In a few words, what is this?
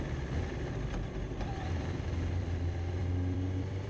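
motorcycle engine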